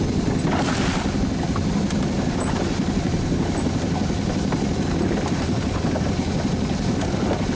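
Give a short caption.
Small fishing boat's engine running steadily at low speed on a rough sea, with wind buffeting the microphone. Water slaps against the hull a couple of times.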